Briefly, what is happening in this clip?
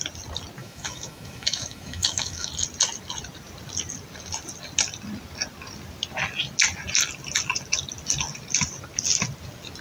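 Close-miked chewing and wet mouth sounds of rice and aloo posto being eaten by hand, with many short clicks and smacks.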